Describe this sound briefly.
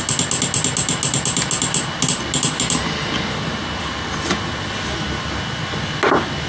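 Computer mouse button clicking on the remote-control app's volume-up button: a few single clicks.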